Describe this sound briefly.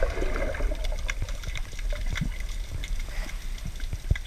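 Underwater sound in shallow, moving sea water: a steady low rumble of water movement with gurgling and many small scattered clicks and crackles.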